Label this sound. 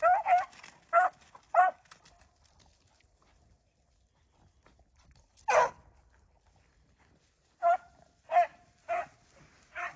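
dog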